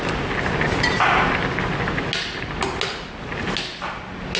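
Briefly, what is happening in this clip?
Metal spoon clinking against a stainless steel saucepan while stirring a simmering tofu stew.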